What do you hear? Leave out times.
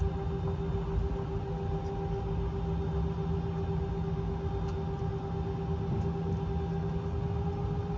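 Airbus A319 jet engines heard from inside the cabin: a steady whine over a low rumble.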